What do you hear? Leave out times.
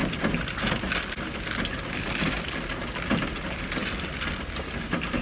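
Close-up eating sounds: a burger being bitten and chewed, with its paper wrapper crinkling in irregular small crackles, over a steady low hum.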